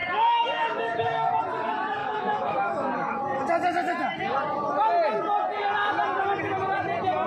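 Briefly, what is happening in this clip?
Several voices overlapping, led by a man's voice through a microphone and loudspeaker.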